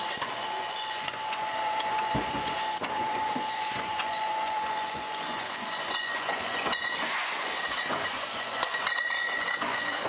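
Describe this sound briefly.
Automatic wine bottling and labeling machine running.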